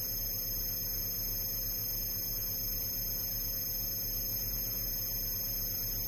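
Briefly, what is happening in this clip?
Steady electrical hum with several thin, high steady tones above it, a drone in a minimal glitch composition made from electrical noise.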